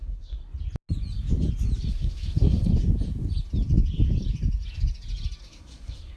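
Small birds chirping and twittering in quick, overlapping calls, over a louder irregular low rumble that comes and goes.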